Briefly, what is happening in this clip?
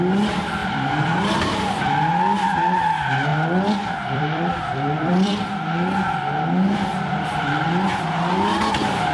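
Loud, continuous squeal of a car's tyres spinning on the pavement.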